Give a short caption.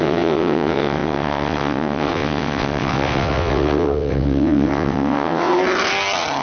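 Modified car engines revving hard as cars pull away, the pitch climbing and dropping with each rev.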